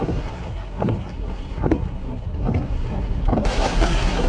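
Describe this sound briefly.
Heavy rain pelting a moving car's windshield and roof, heard from inside the car, with a low rumble of engine and road noise underneath. The sound changes abruptly several times as separate stretches of driving are cut together.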